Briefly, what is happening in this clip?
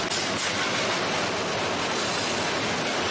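Hot steel rolling mill running: a loud, continuous clatter of red-hot bar passing through the roll stands.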